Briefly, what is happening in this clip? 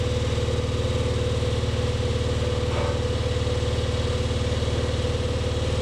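The small Grove Stevedore crane's propane-fuelled Onan engine running steadily.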